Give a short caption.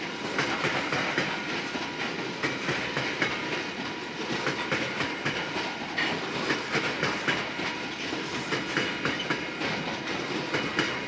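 Coal hopper wagons rolling past, their wheels clicking steadily over the rail joints with a continuous rumble and rattle.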